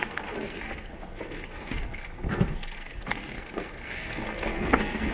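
Specialized Stumpjumper Alloy mountain bike rolling down a dry dirt trail: knobby tyres crunching over dirt, with scattered sharp clicks and knocks from the bike over bumps and wind rushing on the microphone.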